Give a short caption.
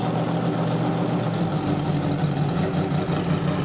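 Matech Ford GT GT1 race car's V8 idling steadily while warming up. The pitch wavers slightly with a few small blips of the throttle.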